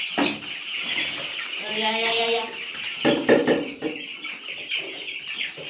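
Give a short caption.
A crowd of young chicks peeping continuously, a dense high-pitched chorus of chirps.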